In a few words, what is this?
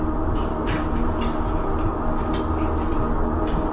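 footsteps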